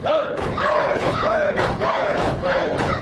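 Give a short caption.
Crowd of Shia mourners doing matam: voices chanting loudly together over a steady, quick beat of open hands slapping on chests.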